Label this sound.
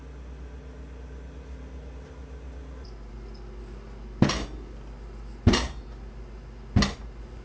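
cake pan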